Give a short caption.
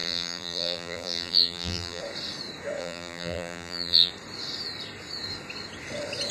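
Small songbirds calling: a busy run of short high chirps, thinning out.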